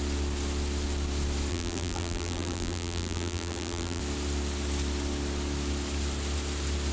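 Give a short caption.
Jon boat's outboard motor running at a steady speed while under way, a constant loud drone.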